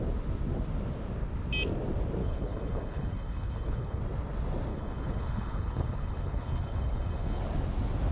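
Steady wind buffeting on the microphone while riding an electric scooter at speed, a loud low rumble throughout. A short high beep comes about one and a half seconds in.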